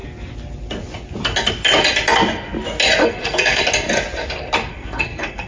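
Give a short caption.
Light metallic clicks and scrapes of pliers and piano wire against a grand piano's tuning pins as a bass string end is inserted into its pin.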